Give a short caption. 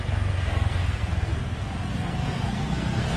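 Motor scooter engines running past on a city street, over a steady hum of street noise.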